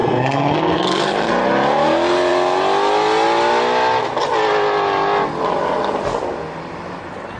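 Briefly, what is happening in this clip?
Performance car engines accelerating hard in a series of separate runs, each revving up and dropping back at every gear change.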